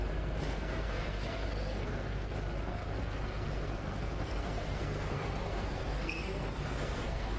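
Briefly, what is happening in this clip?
Busy airport terminal ambience heard while walking: a steady low rumble under background voices and chatter of people around.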